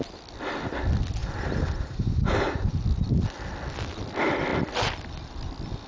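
A person's footsteps in deep snow, uneven steps roughly a second apart, with a sharp knock about four and a half seconds in.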